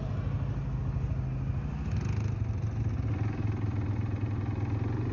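Quad bike (ATV) engine running steadily under way on a dirt track, its pitch picking up slightly about three seconds in.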